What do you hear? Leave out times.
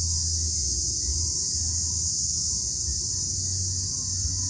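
Steady high-pitched chorus of crickets, over a low uneven rumble.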